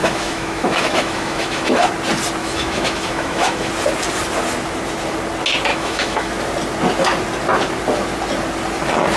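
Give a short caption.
Paintbrush dabbing and scrubbing oil paint onto a canvas stretched on an easel.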